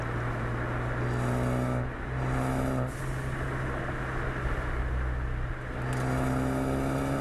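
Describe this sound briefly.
Ford Focus ST's turbocharged 2.0-litre four-cylinder engine and resonator-deleted exhaust pulling hard through the gears, pitch rising and dropping with each pull and shift. Short hissing bursts come when the throttle lifts, typical of its aftermarket blow-off valve venting. Wind and tyre noise run underneath.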